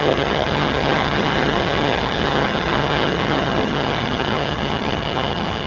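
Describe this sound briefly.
Peppercorn A1 Pacific steam locomotive 60163 Tornado working a passenger train past.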